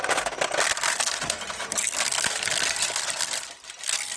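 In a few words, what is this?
shredder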